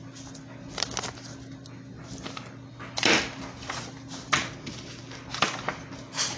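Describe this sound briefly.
Paper and padded paper mailer envelopes being handled: scattered, irregular rustles and light taps, over a steady low hum.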